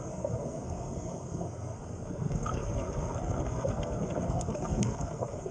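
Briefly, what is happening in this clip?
Muffled underwater noise from a scuba diver's regulator.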